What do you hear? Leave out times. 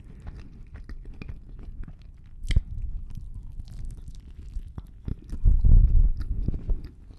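Close-miked biting and chewing of a carne asada burrito, with irregular wet mouth sounds and scattered small clicks.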